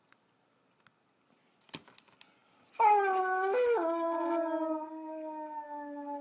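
Dog howling: one long howl that begins about two and a half seconds in, drops in pitch about a second later and then holds steady. A few faint clicks come just before it.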